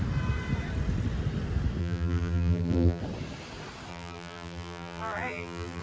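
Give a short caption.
Outdoor traffic noise.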